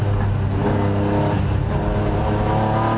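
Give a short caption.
Race car engine heard from inside the cockpit, running hard and revving up and down through the gears: pitch climbs under acceleration and falls back at each shift and under braking for corners.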